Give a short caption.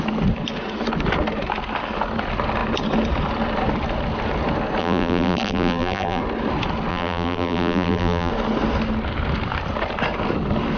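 Mountain bike ridden over a rough trail.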